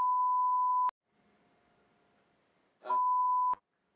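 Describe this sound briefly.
Censor bleeps.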